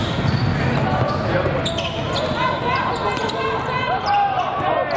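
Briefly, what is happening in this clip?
Indoor volleyball rally in a large echoing hall: sharp hits of the ball.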